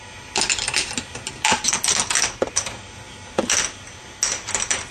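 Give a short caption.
K'nex ball machine running.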